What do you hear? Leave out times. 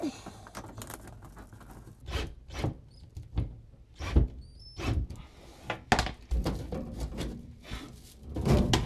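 Flexible aluminium foil dryer duct crinkling and rustling as it is pushed and twisted by hand onto a metal vent collar, with irregular knocks and thunks against the sheet-metal vent box.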